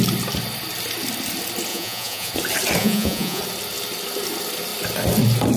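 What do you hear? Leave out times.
Bathroom sink tap running steadily while someone rinses after brushing their teeth, with scattered splashes and small knocks.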